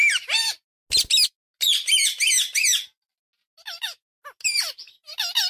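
Indian ringneck parrots chirping: short squeaky calls that bend up and down in pitch, in quick clusters of a few notes with short pauses between. There is a brief low thump about half a second in.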